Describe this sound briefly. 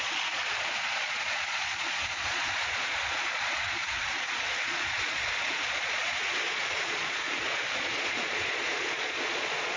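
Steady rain falling: an even, unbroken hiss of rainfall with a faint low rumble underneath.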